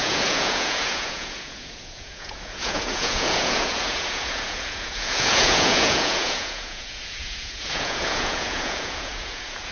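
Sea surf washing on a shallow beach, rising and falling in slow swells every few seconds and loudest about five and a half seconds in.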